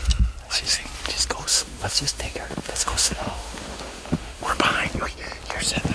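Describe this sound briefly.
Men whispering to each other in low, hushed voices.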